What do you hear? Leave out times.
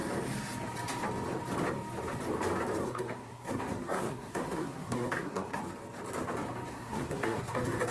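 Bowling pinsetter machine running: a steady low motor hum under continuous clattering and knocking of pins against metal as the pins are lifted, carried along the conveyor and dropped into their setting positions.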